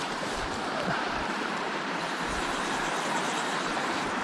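Steady rush of a small creek's running water.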